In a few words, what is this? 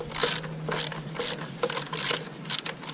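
ratchet wrench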